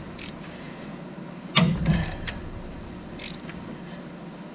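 A long wrench turning a Toyota V6 crankshaft over by hand to check the timing marks: one sharp metallic clunk about two seconds in and a few faint clicks over a steady background hum.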